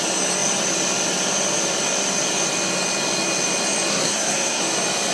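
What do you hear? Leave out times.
Air bubble film machine running: a steady, loud mechanical noise with a thin high whine held throughout.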